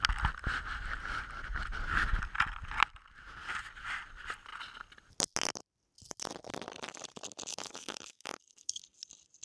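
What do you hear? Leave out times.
Muffled scraping and knocking picked up through a GoPro's waterproof housing as the camera is handled on the ice.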